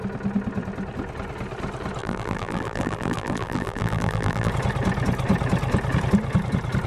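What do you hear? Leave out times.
Marlin MF 5 AMHS four-stroke outboard motor idling in neutral on its first cold start, choke pulled fully out: a steady, quick putter.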